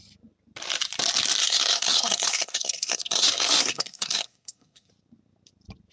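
Foil wrapper of a 2015 Topps Premier Gold soccer card pack torn open and crinkled by hand: a dense rustling tear starting about half a second in and lasting three and a half seconds, then a few faint clicks as the cards are handled.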